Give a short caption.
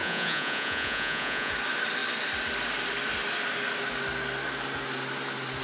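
Countertop electric blender running steadily, mixing a batter of milk, eggs, oil and flour.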